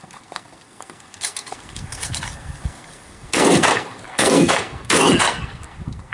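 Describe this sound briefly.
Shotgun firing in quick strings.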